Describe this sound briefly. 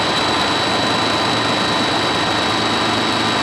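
Helicopter on pontoon floats running steadily, with a constant high-pitched whine over the engine noise that holds without change.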